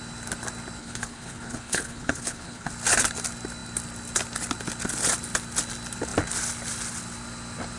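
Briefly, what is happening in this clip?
Foil pack wrapper crinkling and crackling, with clicks of the cardboard pack and cards being handled as a sealed hockey card pack is opened.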